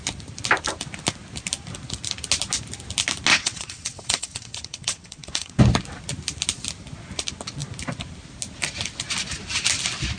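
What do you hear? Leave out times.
Wood campfire crackling and popping: irregular sharp snaps over a faint hiss.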